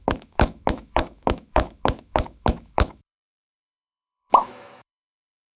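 An even run of about a dozen sharp knocks, roughly three a second, that stops about three seconds in; after a pause, a single sharper knock with a short ringing tone.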